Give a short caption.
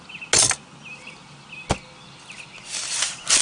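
A knife slitting the paper seal on a brocade-covered wooden box and the lid being lifted: a handful of brief scrapes, taps and rustles.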